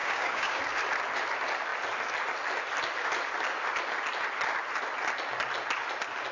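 Audience applauding, a dense steady patter of many hands clapping that begins to thin out into separate claps near the end.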